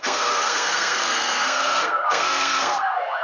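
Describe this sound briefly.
Emergency-vehicle siren wailing, its pitch sweeping slowly up and down.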